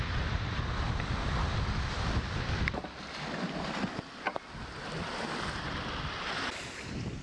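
Wind buffeting the microphone, heaviest for about the first three seconds, over sea waves washing against rocks. A few sharp clicks come in the middle.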